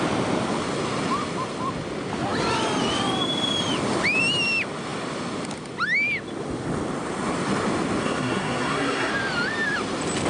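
Sea surf: waves breaking and washing up the beach in a steady rush. A few short, high calls rise and fall over it in the middle.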